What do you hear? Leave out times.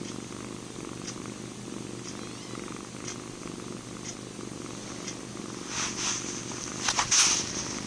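Kitten purring steadily close to the microphone.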